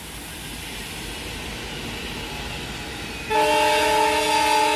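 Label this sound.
train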